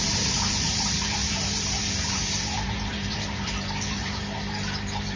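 Aquarium water bubbling and trickling from the air stream and filter, with small scattered pops and a steady low hum. A high hiss drops away about three seconds in.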